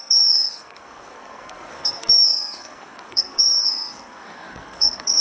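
Gundog training whistle blown in four short-then-long signals, a quick pip followed by a longer high note that sags in pitch as it ends, repeated about every second and a half.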